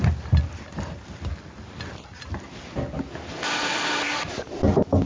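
Hands and a clamp rubbing and lightly knocking on a polyethylene tank wall, then a short hiss from a hot-air plastic welding gun about three and a half seconds in as a tack weld is set on the corner. A few sharp knocks follow near the end.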